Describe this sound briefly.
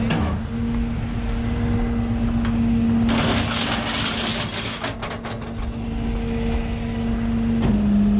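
A Freightliner M2 rollback tow truck's engine running with the bed hydraulics working as the Jerr-Dan bed is tilted and slid back.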